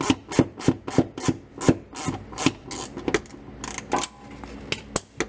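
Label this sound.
ratchet wrench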